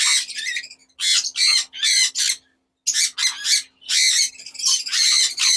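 Conures screeching, over a dozen short harsh calls in quick runs with brief pauses. The birds are excited because they know soft food is coming.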